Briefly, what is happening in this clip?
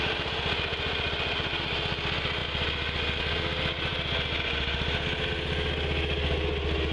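Original Cub Cadet garden tractor's single-cylinder Kohler engine running steadily through a newly fitted upright exhaust stack.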